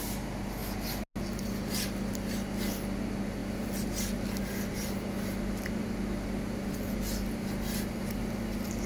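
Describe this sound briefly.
A knife slicing raw wild boar meat on a cutting board: faint scrapes and soft taps.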